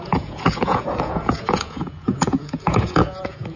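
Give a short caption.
Plastic MacBook power adapter set into its cardboard tray and the box packaging handled: a run of irregular clicks and knocks.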